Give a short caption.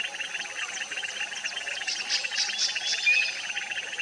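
Natural outdoor ambience.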